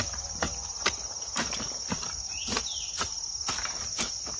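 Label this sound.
hoe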